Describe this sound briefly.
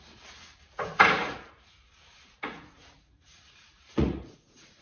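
A metal drywall T-square and a rigid foam insulation board being handled on a wooden table: light rubbing and sliding.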